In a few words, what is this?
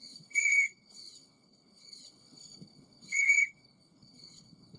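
parrot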